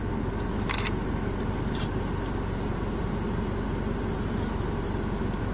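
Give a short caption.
A vehicle engine idling steadily.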